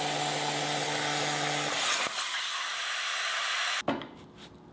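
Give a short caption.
CNC plasma cutter cutting steel plate.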